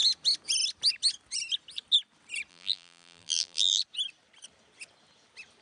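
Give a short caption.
Fledgling bird begging for food as it is hand-fed.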